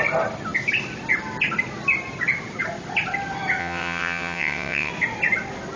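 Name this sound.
rooster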